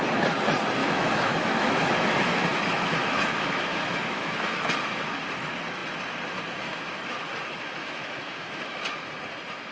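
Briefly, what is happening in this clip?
Freight train of tank wagons rolling past on the rails, the wheels clattering over the rail joints with scattered clicks. It fades steadily as the train draws away.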